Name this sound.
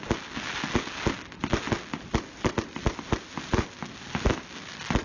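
fireworks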